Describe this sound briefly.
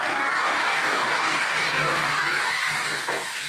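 Water poured from a bucket into the plastic feed-chute funnel of a HomeBiogas digester, a steady rush that tapers off as the bucket empties; this last bucket tops the digester up to full.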